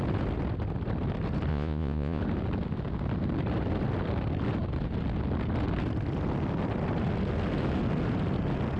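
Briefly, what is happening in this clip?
Loud, steady rush of freefall wind on a skydiver's camera microphone, with most of its weight in the low end.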